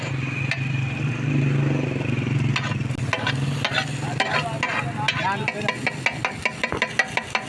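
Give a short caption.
Metal spatulas scraping and clacking on a large iron tawa as egg fries and sizzles on it.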